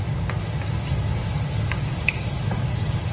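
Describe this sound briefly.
Two wooden spatulas stirring and tossing sliced vegetables in a steel wok, with scattered light clicks and scrapes against the metal and a soft sizzle. A steady low hum runs underneath.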